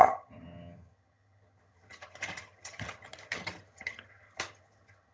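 A sharp thump right at the start and a short low hum, then a string of irregular light taps and clicks, like hands handling a phone or nearby objects.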